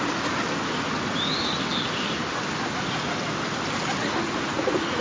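Outdoor ambience: a steady background hiss with a single short bird call about one and a half seconds in. Near the end, a low cooing call begins.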